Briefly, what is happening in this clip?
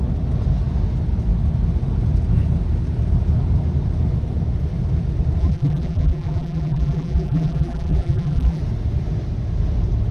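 Audi A6 C5 2.7 V6 biturbo driving at highway speed, heard from inside the cabin: a steady low drone of engine and road noise that eases slightly as the car slows and the revs drop.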